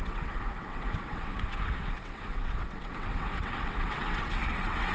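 Skis hissing as they run through deep powder snow, growing louder toward the end, over a low rumble of wind on the microphone.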